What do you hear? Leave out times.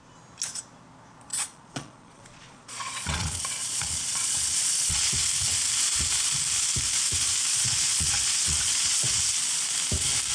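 Zucchini and onion sizzling in olive oil in a nonstick frying pan, with wooden chopsticks knocking and scraping against the pan as they stir.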